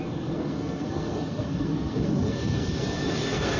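Electric motor and propeller of a Dynam Hawker Hurricane RC model plane whining as it flies past, growing louder as it approaches and then dropping in pitch near the end as it passes overhead.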